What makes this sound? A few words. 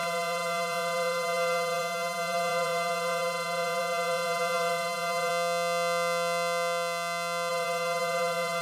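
siren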